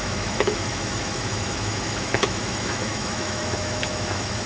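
Steady outdoor background hiss with a few faint short knocks, two of them close together about halfway through.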